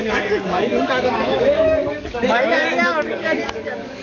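Speech only: men talking.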